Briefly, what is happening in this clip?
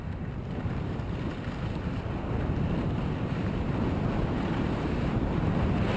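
Wind rushing over the microphone of a skier's camera, with the hiss of skis sliding over groomed snow during a downhill run.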